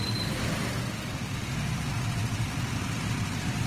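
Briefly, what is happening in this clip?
Small single-cylinder petrol engines of rental go-karts idling together, a steady low drone.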